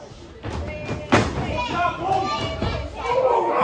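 One sharp smack about one and a half seconds in, as a blow or a body lands in a wrestling ring. Around it, a small live crowd calls out with children's high voices, echoing in a hall.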